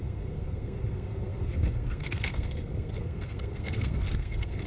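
Car moving along a road, heard from inside the cabin: a steady low engine and road rumble, with scattered short clicks and rattles.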